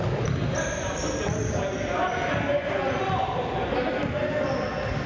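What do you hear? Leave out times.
Basketball game in a gym: a ball bouncing on the hardwood court and short high squeaks from sneakers, with indistinct voices of players and spectators in the large, echoing hall.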